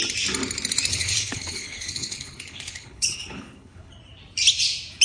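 Lovebirds chattering with quick, high-pitched chirps: a dense run of chirping in the first couple of seconds, a few separate calls, then a flurry of sharp chirps near the end.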